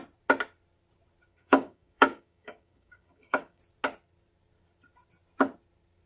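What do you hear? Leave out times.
Metal fret rocker clicking against the frets of an acoustic guitar as it is set down and tipped fret after fret, a dozen or more sharp clicks at uneven spacing. This is a check of the levelled frets for high spots.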